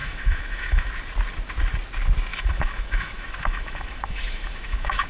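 Mountain bike rolling down a rough dirt trail: irregular low thumps and rattles as it rides over bumps and rocks, with a few sharp clicks and knocks, and wind hiss on the microphone.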